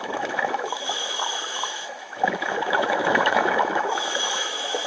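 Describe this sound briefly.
Scuba regulator breathing heard underwater.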